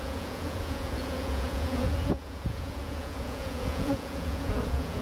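Dense, steady buzzing of a disturbed colony of Cape honeybees swarming in the air around an open hive whose comb is being cut out.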